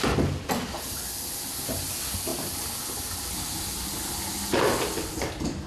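Restroom sink tap running: a steady hiss of water that starts about half a second in and stops about four and a half seconds in with a sharp knock. A few clicks and rustles of paper towels and books on the sink come before it.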